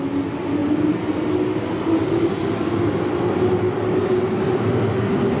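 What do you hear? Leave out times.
Keihan 6000-series electric train running past at low speed: a steady rail rumble with a motor whine that climbs in pitch as the train gathers speed.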